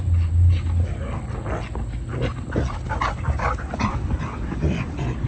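Huskies playing, giving short yips and whimpers in a quick, irregular run. A low steady hum underneath stops about half a second in.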